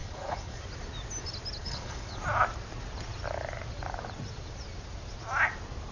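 Frogs croaking in a marsh: short calls every second or two, with a longer rattling, pulsed croak about three and a half seconds in. Faint high bird chirps and a steady low rumble lie underneath.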